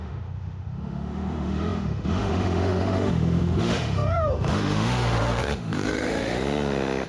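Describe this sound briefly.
Racing ATV engines passing close by, revving up and falling back through the gears again and again as the quads accelerate along a dirt trail. The sound changes abruptly several times as one short pass gives way to the next.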